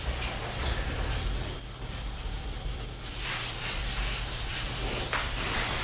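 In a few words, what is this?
whiteboard eraser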